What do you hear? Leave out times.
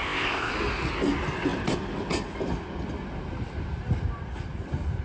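Passenger train moving through the station.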